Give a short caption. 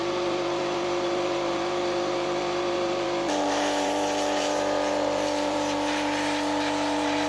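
A motor running steadily, humming on several steady tones.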